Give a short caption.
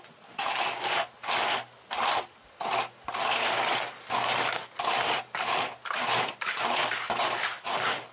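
Hand work making a steady run of short scraping strokes, one after another.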